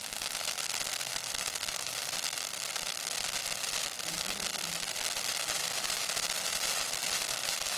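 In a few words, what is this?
firework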